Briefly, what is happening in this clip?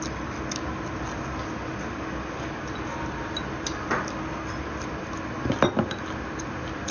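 Chopsticks clinking against a ceramic bowl now and then.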